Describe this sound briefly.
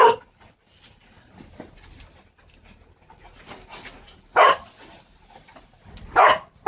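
A dog barking: about fourteen short, sharp barks, some single and some in quick runs of two to four, irregularly spaced.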